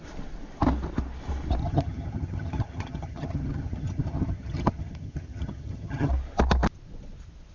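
Handling noise from a camera on a pole as it is moved and turned by a caver in a narrow rock passage. Irregular knocks, scuffs and clicks come throughout. Heavy low thumps fall about half a second in and again near the end.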